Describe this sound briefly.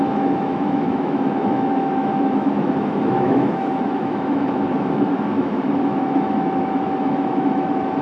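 Fukuoka City Subway 2000 series train running, heard from inside the car: the whine of its Hitachi GTO inverter over wheel and rail noise with some rail-joint clicks. The whine holds steady.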